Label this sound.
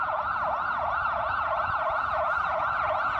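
siren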